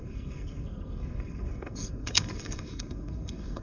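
Small scattered clicks and taps of fishing tackle being handled aboard a kayak, over a steady low rumble, with one sharper click about halfway through.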